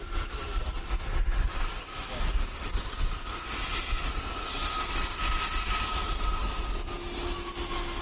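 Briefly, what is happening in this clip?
Jet aircraft engines running.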